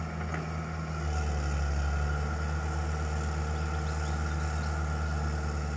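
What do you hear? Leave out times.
Heavy excavator diesel engines running steadily while the machines work.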